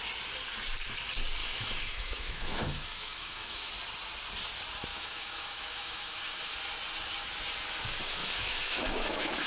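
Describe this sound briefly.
Bacon sizzling in a frying pan: a steady frying hiss.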